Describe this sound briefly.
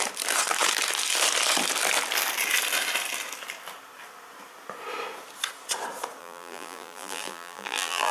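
Thin plastic shrink wrap being peeled and crinkled off a small cardboard box.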